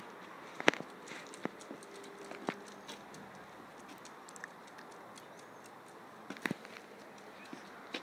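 A few sharp, light clicks and taps, scattered and irregular, over a quiet background; the loudest come about a second in and again near the end.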